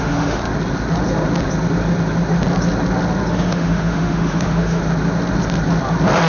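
Race car engine running steadily at a low idle. Near the end its note drops sharply, with a short loud burst of noise.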